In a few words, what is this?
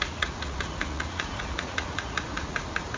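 plastic container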